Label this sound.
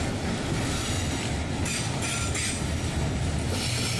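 freight train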